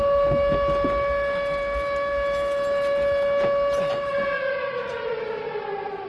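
Outdoor tornado warning siren sounding a steady, loud wail, then winding down, its pitch falling from about four and a half seconds in.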